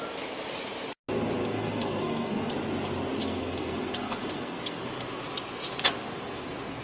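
Wind noise on the microphone, then after a sudden cut the steady drone of a car driving on a highway, heard from inside the cabin, with scattered light ticks. The R8's own engine cannot be heard.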